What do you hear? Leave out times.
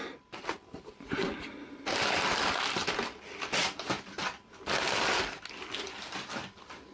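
A cardboard parcel being opened by hand: packing tape slit and torn, cardboard flaps handled with scattered clicks and scrapes.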